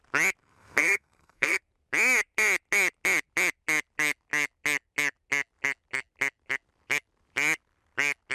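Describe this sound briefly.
Mouth-blown mallard duck call worked by a hunter to draw ducks to his decoys: a few single quacks.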